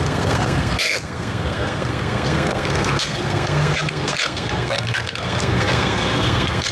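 Hands mixing chicken in a wet cream marinade in a stainless steel bowl: scattered short clicks and squelches, with one short loud noisy burst about half a second in, over a steady low hum.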